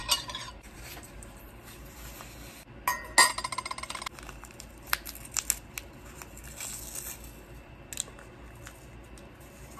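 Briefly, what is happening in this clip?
Metal cutlery clinking and scraping on a ceramic breakfast plate and cup while eating.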